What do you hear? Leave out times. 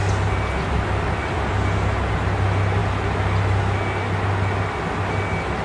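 JR Shikoku 2700 series diesel railcar standing at the platform with its engine idling, a steady low hum.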